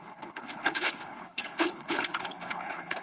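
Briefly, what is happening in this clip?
Irregular metal clinks, clicks and rattles from hand tools and loose parts as a window air conditioner is taken apart for scrap.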